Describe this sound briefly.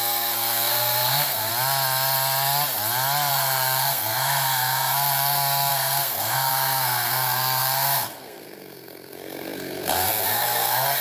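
Two-stroke petrol chainsaw, a New West 588, cutting through a ketapang trunk at full throttle.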